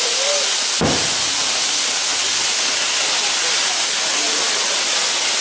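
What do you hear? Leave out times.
Hand-held bamboo-tube fountain fireworks (tachibana) spraying sparks with a loud, steady hiss.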